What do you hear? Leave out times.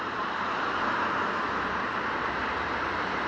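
Diesel engine of a fire-service crane truck running at a distance.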